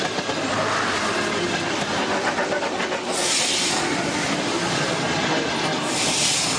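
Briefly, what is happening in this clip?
DT1 diesel multiple unit approaching and passing close by, its rumble growing steadily louder.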